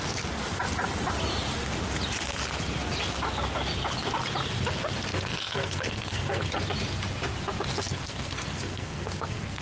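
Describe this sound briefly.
Chickens clucking in a coop, short scattered calls with clicks and rustles between them.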